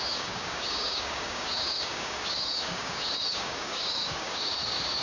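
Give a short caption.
High-pitched insect call.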